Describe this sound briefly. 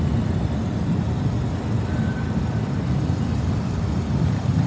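Freight train of autorack cars rolling past, a steady low rumble of wheels on rails.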